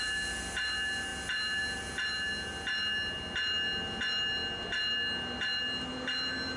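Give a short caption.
Tri-Rail Brookville BL36PH diesel-electric locomotive pulling out of a station.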